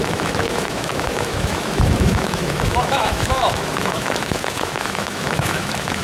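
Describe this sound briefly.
Rain falling, with many sharp drop clicks close to the microphone over a steady hiss.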